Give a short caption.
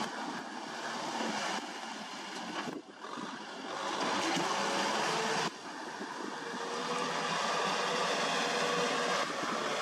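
Kubota M6040SU tractor's diesel engine running steadily under load while its rear rotary tiller works wet paddy mud, a continuous mechanical din with a few abrupt breaks.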